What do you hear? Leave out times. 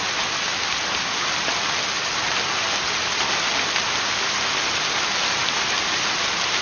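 Steady rain falling on pine boughs.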